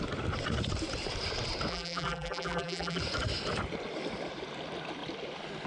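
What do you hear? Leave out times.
Shallow small stream running over stones.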